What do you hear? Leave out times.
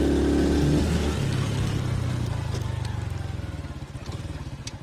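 Motorcycle engine running while riding along a dirt track, with a rushing wind noise on the microphone.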